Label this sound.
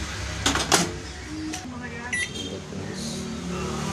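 microwave oven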